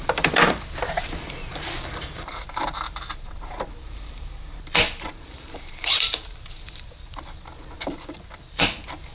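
Wire cutters snipping through old hookup wires inside a tube amp chassis: a softer snip about half a second in, then three sharp snips spread over the following seconds, with light handling and rustling of wires between them.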